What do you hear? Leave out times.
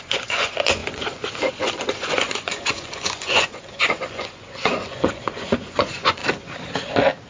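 Hands unpacking a small cardboard product box and its plastic-wrapped contents: irregular crinkling, rustling and tearing of plastic wrap, with cardboard flaps scraping and tapping.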